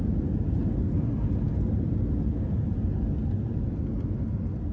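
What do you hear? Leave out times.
Cabin noise of an Airbus A321-200 on its landing rollout.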